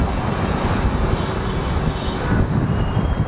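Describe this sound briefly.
City road traffic heard from a moving motorcycle: a steady rumble of engine and road noise.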